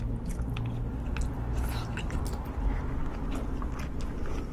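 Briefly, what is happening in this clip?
Close-miked chewing of a mouthful of soy-marinated raw salmon and rice, with many small wet mouth clicks and smacks.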